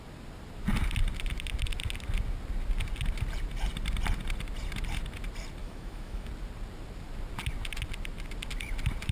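Fishing reel and tackle clicking while a hooked fish is fought from a kayak: rapid ticking starts suddenly about a second in, thins out in the middle and comes back near the end. A few dull knocks on the kayak hull land near the end.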